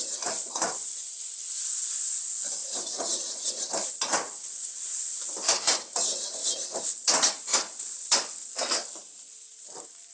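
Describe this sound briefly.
A metal ladle and wok spatula scrape and clang against a wok as fried rice is tossed and stirred over a steady sizzle, working in the dark soy sauce.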